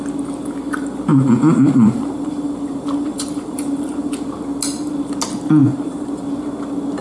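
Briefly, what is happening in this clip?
Close-miked chewing of a mouthful of food with small wet mouth clicks.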